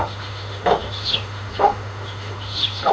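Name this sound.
chicken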